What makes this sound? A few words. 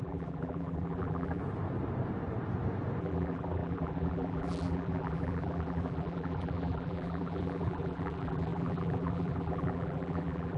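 car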